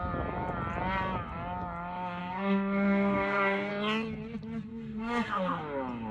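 Snowmobile engine running under changing throttle: its pitch wavers, holds steady for a few seconds, then drops and climbs sharply again near the end as it revs up.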